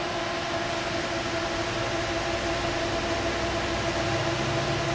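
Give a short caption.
Four Delta AFB1212SH 120 mm high-speed fans pulling air through a water-cooling radiator: a steady rush of air with a steady hum from the blades, slowly growing louder.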